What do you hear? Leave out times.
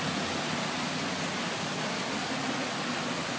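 Steady hiss of rain and floodwater running across a flooded parking lot.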